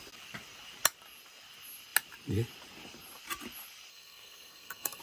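A few sharp clicks and knocks, as of kitchen utensils, over a steady background of crickets chirping. A short low vocal sound comes about two seconds in.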